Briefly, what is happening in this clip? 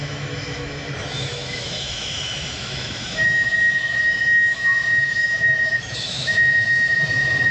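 Electric tram's steel wheels squealing on the rails.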